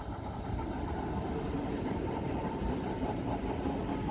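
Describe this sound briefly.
A two-car Hägglunds M29 tram set approaching and passing close by on street track, its wheels running on the rails.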